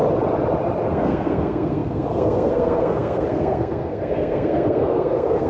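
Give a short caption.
A congregation reading a psalm verse aloud together in a responsive reading.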